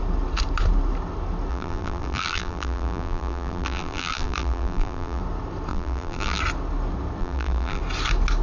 Sound effects > Objects / House appliances
GAMEVideo-Blue Snowball Microphone, MCU Nintendo, DS, Stylus, Slide In, Out of Console Nicholas Judy TDC
A Nintendo DS stylus sliding in and out of console.